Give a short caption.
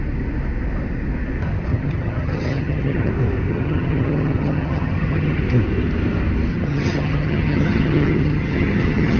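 Steady wind rush on the microphone of a moving bicycle camera, mixed with traffic running on a highway alongside.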